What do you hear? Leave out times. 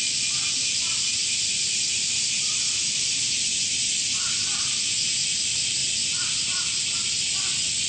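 Cicadas singing in the trees: male cicadas flexing their tymbals make a steady, high-pitched buzzing drone with a fast pulsing texture.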